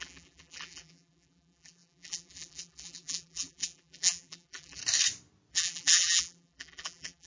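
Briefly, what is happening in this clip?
Plastic wind-up toy car handled in the hands, its clockwork mechanism giving repeated short bursts of clicking and whirring with pauses between, amid light plastic clatter.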